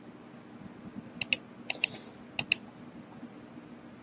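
Computer mouse clicking: three quick double clicks, each about half a second after the last, over a faint steady hum.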